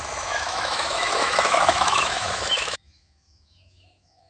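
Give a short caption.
Small battery motor and propeller of a homemade drink-can toy airplane whirring as it rolls across concrete.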